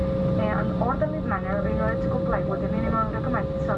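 A crew announcement over the cabin PA of an airliner taxiing after landing, heard over the steady drone of the cabin with a constant whine.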